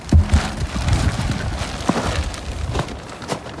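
Handling noise: a plastic bag of popcorn bait blocks rustling and irregular footsteps, with one sharp thump about a third of a second in followed by scattered light knocks.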